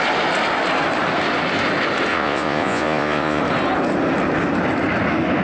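Loud, steady jet noise from an F-16 fighter flying past during a high-speed pass.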